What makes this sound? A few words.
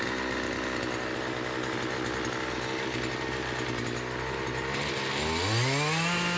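string trimmer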